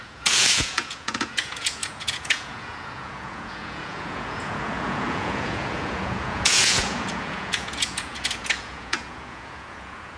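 Two shots, about six seconds apart, from a Seneca Sumatra 2500 .25-calibre pre-charged pneumatic air rifle. Each shot is followed by a quick run of metallic clicks as the action is worked and the next pellet loaded.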